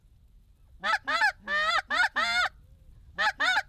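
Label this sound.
goose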